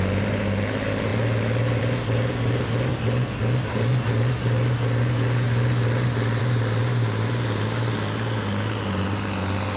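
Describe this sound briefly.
Diesel pulling tractors at full throttle, hauling a weight-transfer sled.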